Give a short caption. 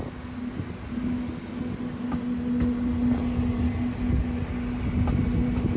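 A train moving along the station tracks: heavy rumble with repeated wheel knocks over the rails and a steady hum.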